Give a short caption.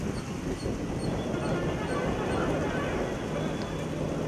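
Indistinct voices of players and onlookers over outdoor background noise.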